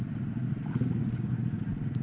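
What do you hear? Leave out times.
Trail motorcycle engine running steadily at low revs, without revving.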